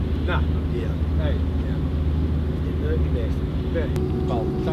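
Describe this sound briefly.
A large vehicle engine running steadily with a low hum.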